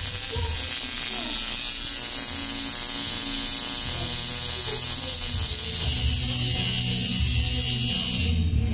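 Coil tattoo machine buzzing steadily while tattooing, cutting out briefly near the end.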